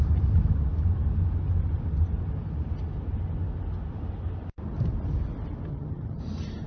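Low, steady engine and road rumble inside a car's cabin while driving slowly in city traffic, broken by a momentary silent gap about four and a half seconds in.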